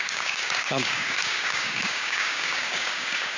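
Audience applause: many people clapping steadily throughout.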